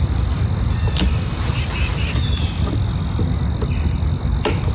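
Outdoor ambience: a steady high insect trill over a low rumble, with a few faint high chirps. Two sharp clicks break in, one about a second in and a louder one near the end.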